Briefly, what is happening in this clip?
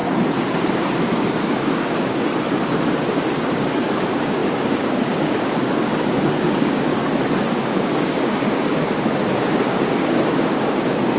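Steady rush of a rocky forest stream cascading over boulders below a waterfall, an even, unbroken sound of fast water with no rise or fall.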